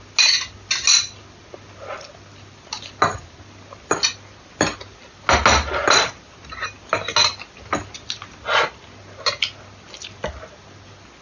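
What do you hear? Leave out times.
Forks and spoons clinking and scraping on plates at irregular intervals as food is scooped up.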